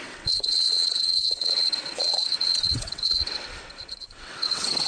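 Hands handling a winter tip-up on snow: scattered clicks and rustles, with a high, thin buzz that comes and goes.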